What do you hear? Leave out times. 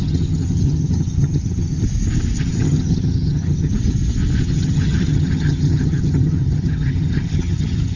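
Turbocharged diesel engine of a modified Thai long-tail racing boat running steadily at speed, heard loud from on board.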